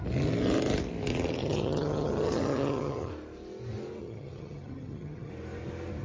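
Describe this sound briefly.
Dodge Charger Hemi V8 accelerating hard, heard from inside the cabin. The engine note climbs again and again and drops back through the gear changes.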